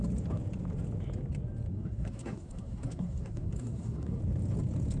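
Car running at low speed, heard from inside the cabin: a steady low engine and road rumble with scattered light clicks.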